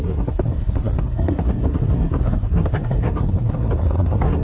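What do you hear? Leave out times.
Wind buffeting the microphone of a camera on a moving motorbike: a loud, steady low rumble with constant rapid crackling flutter.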